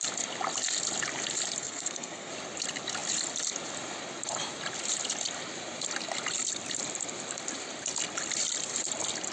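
Water splashing and trickling in many small, irregular splashes as a golden dorado is rinsed in shallow river water and lifted out, over the steady rush of the river.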